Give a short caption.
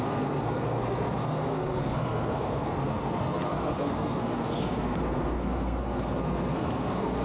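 Steady roar of city road traffic, a constant rumbling noise with no single vehicle standing out.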